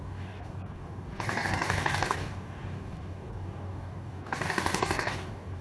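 Airsoft gun firing two rapid full-auto bursts, each about a second long, a few seconds apart.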